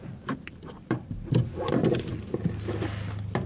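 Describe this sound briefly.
Scattered sharp plastic clicks and knocks as a fuel line quick-connector is handled and pushed onto a car's fuel pump module.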